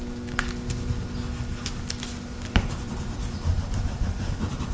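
Neocolor II water-soluble wax pastel scribbling and rubbing on painted watercolor paper: faint scratchy strokes with a few light taps, the sharpest just past halfway. A low steady hum underneath stops at that tap.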